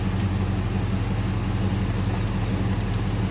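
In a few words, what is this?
car engine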